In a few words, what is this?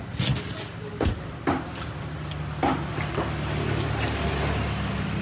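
chopping block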